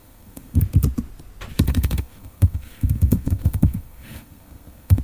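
Typing on a computer keyboard: runs of quick keystrokes, with a pause of about a second near the end before the clicking resumes.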